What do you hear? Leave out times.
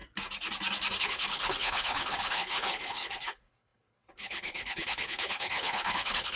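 Sandpaper on a small handheld finger sander rubbed back and forth along the edges of a painted wooden sign, distressing them for a weathered look.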